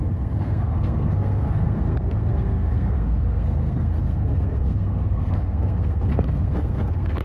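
Auto-rickshaw's small engine running as it drives, heard from inside the open passenger cabin: a steady low rumble with a few brief clicks.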